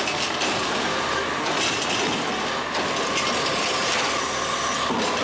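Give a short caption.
CCC LET2 garbage truck's diesel engine running as the truck pulls up and stops.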